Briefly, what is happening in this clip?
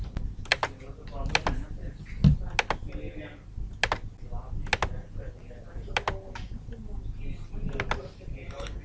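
Clicks of a computer mouse and keyboard as entries are picked from drop-down lists.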